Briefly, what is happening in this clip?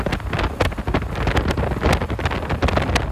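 Wind buffeting the microphone and road noise from a vehicle driving alongside a White GMC semi tractor, full of rapid crackling gusts.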